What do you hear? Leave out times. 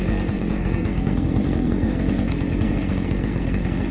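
Husqvarna 550 XP two-stroke chainsaw running steadily, cutting into a hung-up birch trunk.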